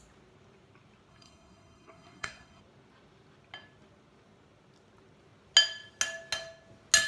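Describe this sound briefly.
Metal spoon clinking against a ceramic bowl: a few scattered single clinks.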